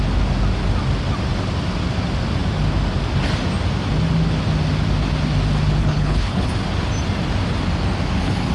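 Low, steady engine hum over outdoor background noise from vehicles held at a closed railway level crossing. The hum grows a little stronger for about two seconds midway.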